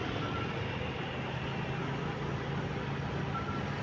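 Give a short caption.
Motorcycle riding at a steady pace through city traffic, with engine hum and a steady rush of wind and road noise.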